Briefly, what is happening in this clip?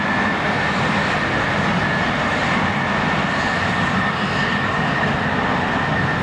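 F-14 Tomcat jet engines running as the fighters taxi: a steady high whine over a broad rushing noise.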